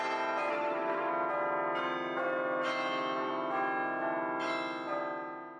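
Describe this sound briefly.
Bells ringing a peal.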